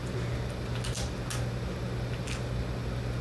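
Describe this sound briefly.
Scattered light clicks and ticks from hands working at the back of a laptop LCD panel, freeing its taped-down video cable connector.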